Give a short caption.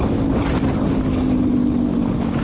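Quad bike's engine running while ridden, its pitch rising and falling gently with the throttle.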